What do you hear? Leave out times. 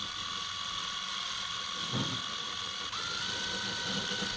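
Cordless drill driving a screw through the fascia metal.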